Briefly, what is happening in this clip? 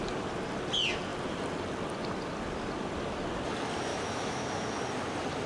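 River water rushing steadily over rocks.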